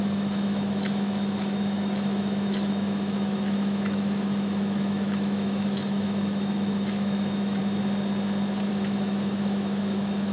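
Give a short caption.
Close-up eating sounds of chicken eaten by hand: chewing, wet lip smacks and scattered sharp clicks. A steady low hum runs underneath throughout.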